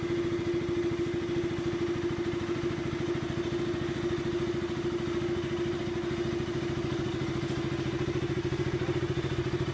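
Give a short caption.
KTM RC 200's single-cylinder four-stroke engine idling steadily through its exhaust.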